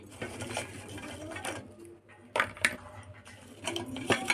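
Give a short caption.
Crisp fried papad pieces handled in a steel bowl and set down on a plate: light clatters and rustles.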